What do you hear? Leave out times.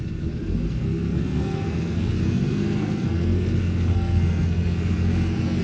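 Tow truck's engine and road rumble heard from inside the cab.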